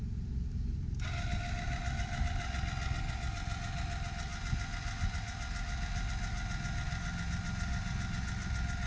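Electric tongue jack on a travel trailer running as it raises the trailer tongue: a steady motor whine that starts about a second in and stops just after the end. A steady low rumble from the Jeep's idling engine runs underneath.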